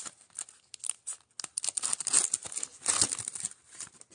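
Shiny foil trading-card pack wrapper being torn open and crinkled in the hands, a run of crackles with louder bursts about two and three seconds in.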